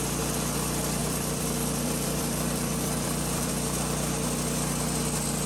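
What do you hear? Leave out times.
Hardwood Mills GT26 Deluxe portable bandsaw mill running steadily as its blade saws along a beam.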